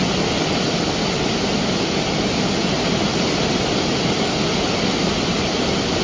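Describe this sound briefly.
Steady rushing of muddy river water pouring through the open sluice gates of a barrage weir and churning below it.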